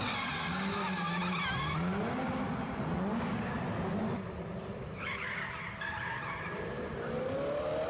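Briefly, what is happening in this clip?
A drift car's engine revving up and down again and again while its tyres squeal and skid as it slides through a drift, inside an exhibition hall.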